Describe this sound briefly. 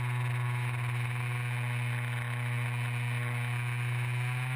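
Electric motor and propeller of a FunCub RC airplane, heard from on board: a loud, steady buzzing drone whose pitch dips and climbs back a few times as the throttle changes, with rushing air hiss underneath.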